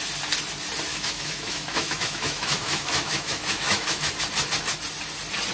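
Malted grain poured from a plastic bag into a stainless steel keg mash tun: a steady rustling hiss of grain sliding and landing, with crinkling of the bag, thickening into a dense rattle in the middle of the pour.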